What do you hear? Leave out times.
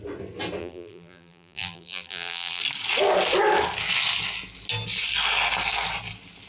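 Eggs and onions sizzling in hot oil in a frying pan while a wooden spatula stirs and scrapes them.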